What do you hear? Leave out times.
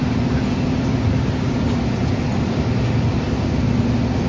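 Steady engine and tyre noise heard from inside a moving vehicle on the road: an even low drone with a steady hum in it.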